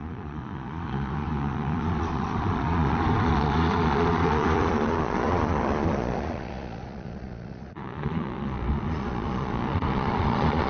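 Heavy trucks driving past on a highway one after another: engine and tyre noise swells as the first passes close by about four to five seconds in and fades, then a second truck approaches and passes close near the end.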